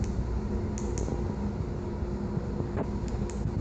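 Steady room hum with a few faint clicks of the buttons on a FLIR TG165 handheld thermal imager being pressed to open its mode menu.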